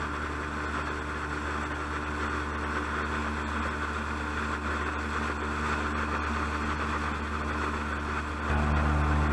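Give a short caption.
Speedboat engine running steadily at low speed.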